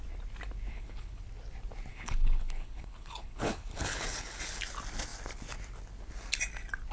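Close-miked mouth sounds of a person eating fried fish with her hands: chewing and crunching with many small wet clicks and lip smacks. A brief louder hiss comes about three and a half seconds in.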